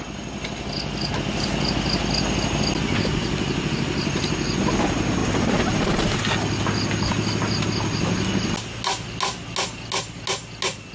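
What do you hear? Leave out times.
A hammer driving nails into a small wooden box.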